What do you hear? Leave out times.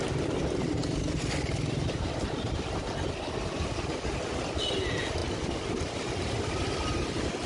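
City street traffic.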